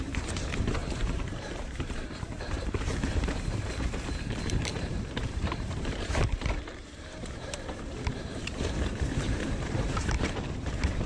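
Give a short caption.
Electric mountain bike descending a dirt trail covered in dry leaves: wind buffeting the microphone over the rolling noise of the tyres, with frequent sharp clicks and rattles as the bike runs over bumps.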